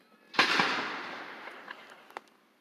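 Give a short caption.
Two fireworks going off.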